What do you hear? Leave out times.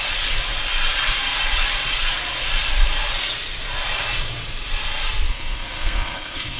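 A small plastic scrub brush scraping in quick strokes around the faucet base of a porcelain sink.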